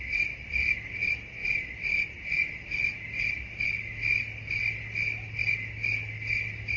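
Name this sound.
cricket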